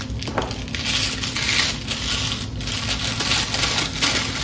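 Thin wrapping paper crinkling and rustling as it is pulled off a knife, in several bouts, with one sharp click just before the first bout; the rustling dies down near the end.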